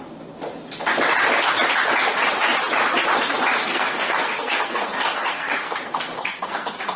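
A choir's final chord dies away, and after a short pause an audience applauds, the clapping thinning out before it cuts off suddenly near the end.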